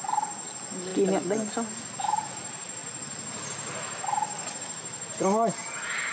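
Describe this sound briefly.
Steady high-pitched insect trill, as of crickets.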